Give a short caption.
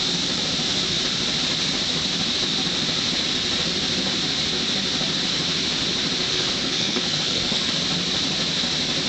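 Shay geared steam locomotives working hard upgrade: a steady, loud run of exhaust and train running noise, heard from an open passenger car.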